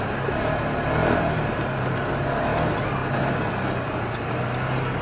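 Off-road buggy engine running steadily at low speed while driving along a rough dirt track, with the even rush and rattle of the ride over it.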